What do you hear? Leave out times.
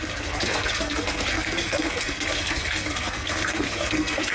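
Running water splashing steadily into a koi tub, an even trickling and gushing that does not stop or change.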